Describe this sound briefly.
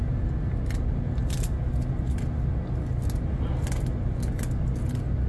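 Dog chewing a hard dried treat.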